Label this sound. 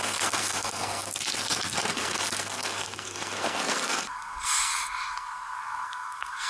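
crow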